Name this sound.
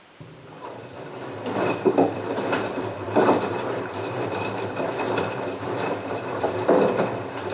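washing machine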